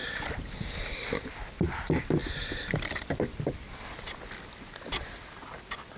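Handling noises on a kayak while a small bass is being landed: a run of five or six thumps and knocks over about two seconds, starting about one and a half seconds in, then a few lighter clicks.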